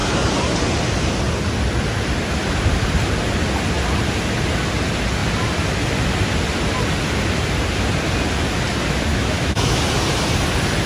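Steady rush of falling water from the Triberg waterfall cascades on the Gutach river, an even hiss with no breaks.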